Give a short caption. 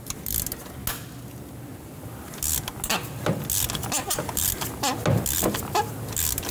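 Ratchet clicking as a socket on a long extension unscrews a spark plug from a Ford 5.4-litre V8's cylinder head.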